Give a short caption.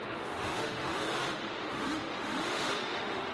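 Monster truck's supercharged V8 engine revving up and down over and over while the truck balances on its front wheels in a nose wheelie.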